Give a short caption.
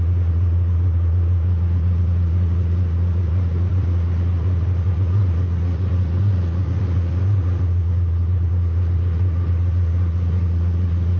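Steady, loud drone of a 1970 Renault 16 TS heard from inside its cabin while driving: the engine's low hum blends with road and wind noise, with no change in pace.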